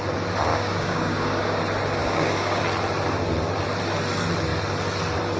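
Stihl pressure washer running: a steady motor hum under the constant hiss of its high-pressure water jet spraying the paving.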